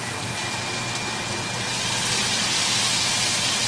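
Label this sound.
frying food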